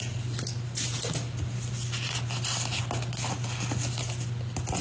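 Handling noise: scattered rustles and light clicks as laminated picture cards and a picture book are moved about, over a steady low hum.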